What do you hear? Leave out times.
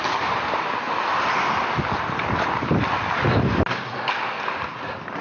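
Ice skates scraping and carving on rink ice, mixed with wind rushing over a helmet-mounted action-camera microphone as the skater moves.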